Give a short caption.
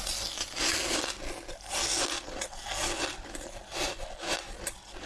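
Frozen ice being bitten and chewed close to the microphone: a dense, continuous crunching of sharp cracks and crackles.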